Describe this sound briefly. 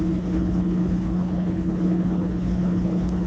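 Steady vehicle hum: a constant low drone that holds one pitch throughout, over an even background rumble.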